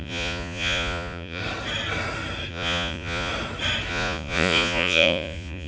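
A run of deep, audible breaths, in and out about once a second, taken on the instruction to breathe five times.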